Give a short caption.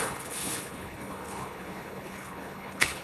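Spatula pressing and turning a paratha on a flat tawa.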